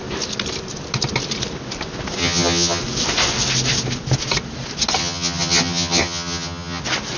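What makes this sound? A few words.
pouring grain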